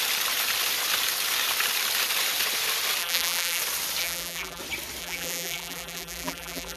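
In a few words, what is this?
waterfall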